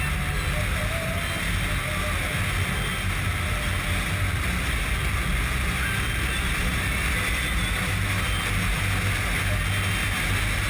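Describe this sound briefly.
Steady wind rush over a camera mounted on a moving Honda RC51 motorcycle at road speed, with the bike's V-twin engine droning low underneath. The sound builds slightly as it goes.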